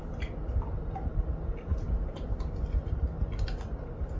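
A Jindo-mix dog chewing a small treat: faint, irregular crunching clicks from its teeth, over a steady low rumble.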